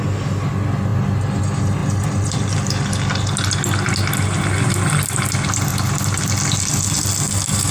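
Batter-dipped shrimp deep-frying in hot oil: sizzling and crackling that starts about two seconds in and grows busier, over a low steady hum.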